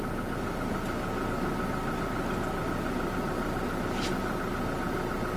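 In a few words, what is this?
engine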